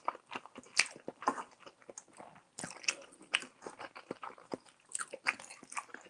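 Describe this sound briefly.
Close-miked mouth sounds of a person eating spicy braised tofu with rice and dried laver: steady chewing and biting with many short, sharp, irregular wet clicks and smacks.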